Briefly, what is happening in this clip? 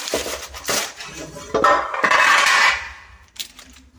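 Metal loaf tin knocking and clattering on a wooden chopping board as it is lifted off a freshly baked loaf.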